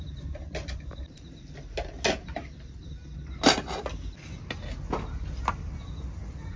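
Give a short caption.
Ladle, metal pot and plates clinking and knocking as thick soup is ladled out and served.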